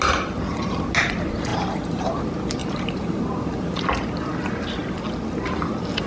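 Metal spoon stirring wet shrimp ceviche in a stainless steel bowl: juicy squishing of the mixture, with two sharp clinks of spoon on bowl about a second apart near the start and a softer one a little after the middle.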